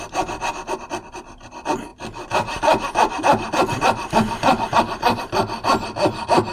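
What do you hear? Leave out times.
Knew Concepts Mk4 fret saw cutting dovetails in a wooden board, the blade rasping through the wood in quick, even back-and-forth strokes.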